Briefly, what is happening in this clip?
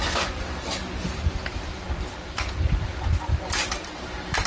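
A diecast toy Hummer H2 model handled in the hands: about four sharp clicks and taps from its small plastic and metal parts, spread out over a low rumble of handling.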